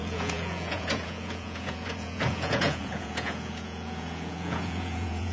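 Kobelco SK120-1 excavator's diesel engine running steadily as the machine works, with several sharp clanks from the swinging arm and bucket, the loudest cluster about two seconds in.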